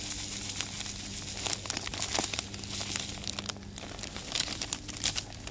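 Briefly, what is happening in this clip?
A plastic groundbait packet being handled and shaken open, crinkling continuously with sharper crackles here and there.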